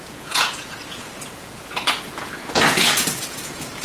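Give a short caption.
A dog giving a few short barks and whines.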